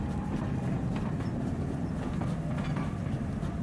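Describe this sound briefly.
Passenger train passing close by: a steady rumble of the coaches with repeated clickety-clack of the wheels over rail joints.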